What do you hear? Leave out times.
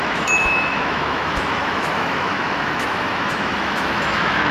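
Steady road traffic on a busy bridge.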